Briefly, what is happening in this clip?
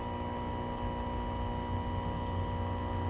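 Running 1966 Sylvania tube color television giving off a steady electrical hum with several steady tones over it, the clearest a mid-pitched tone.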